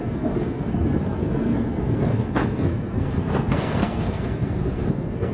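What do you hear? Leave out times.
LHB passenger coach running at speed.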